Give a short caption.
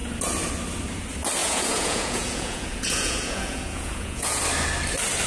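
Badminton rackets striking the shuttlecock in a fast doubles rally.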